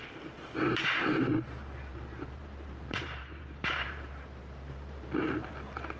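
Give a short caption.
Scattered gunshots.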